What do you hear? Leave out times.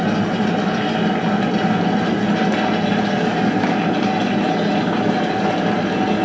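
A steady, unchanging rumbling noise.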